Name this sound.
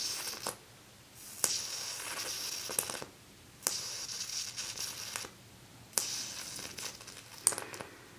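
electric arc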